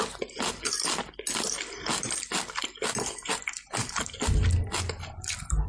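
Close-up chewing of crunchy sauerkraut, a run of irregular crisp crunches a few to the second.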